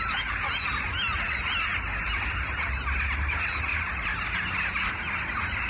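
A flock of birds calling: a dense, continuous chatter of short rising and falling calls, over a steady low rumble.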